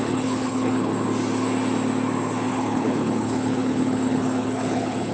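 A steady dark drone with hiss under it. A low hum and a slightly higher held tone run on without change, and a fainter higher tone comes in near the end.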